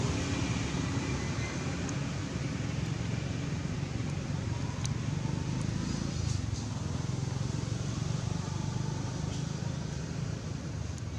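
Steady low rumbling background noise with an even hiss above it and a few faint ticks.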